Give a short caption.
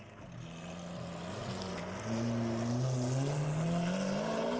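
Lamborghini Aventador's V12 idling, blipped a few times as it pulls away.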